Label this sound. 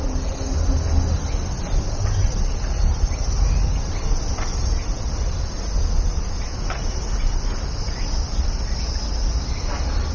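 insects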